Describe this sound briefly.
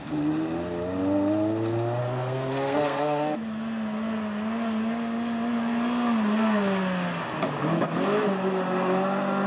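Toyota Celica's four-cylinder engine being driven hard, revving up and falling away over and over as it accelerates out of and brakes into corners. The sound breaks off abruptly a few times as the shot changes.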